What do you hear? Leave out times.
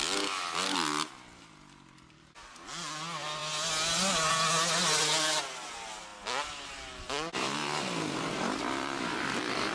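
Dirt bike engines revving and easing off as riders take jumps, the pitch climbing and falling repeatedly. The sound changes abruptly several times as one clip cuts to the next.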